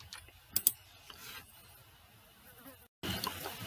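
Near-quiet pause: faint room noise with a soft click about a second in, then a brief drop to total silence about three seconds in at an edit, followed by a slightly louder background hiss.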